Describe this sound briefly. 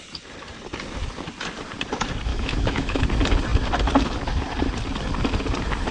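Mountain bike riding down a rocky, leaf-strewn singletrack: tyres rolling and rattling over rock and dirt with the bike clattering, under a low rumble of wind on the microphone.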